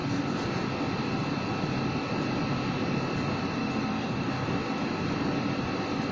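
Steady background room noise: an even hiss and low hum with a few faint, constant high tones, and no distinct events.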